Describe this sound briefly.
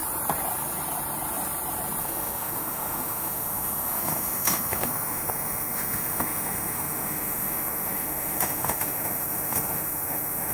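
Small steel balls rolling and clattering along the plastic rails of a Bandai Spacewarp marble roller coaster: a continuous rolling rumble with scattered sharp clicks.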